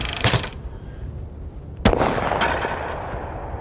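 Over-under shotgun firing one shot at a clay target about two seconds in, a sharp crack whose echo fades over about a second. A shorter, quieter burst of noise comes in the first half-second.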